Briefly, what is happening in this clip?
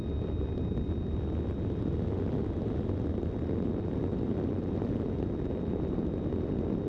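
Steady, loud wind rush from the airflow over the wing-mounted camera of an electric ultralight in flight.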